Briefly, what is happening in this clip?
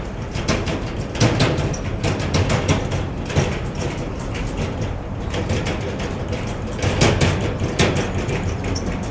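Small street-cleaning utility truck moving slowly, with irregular rattles and knocks over a steady low hum.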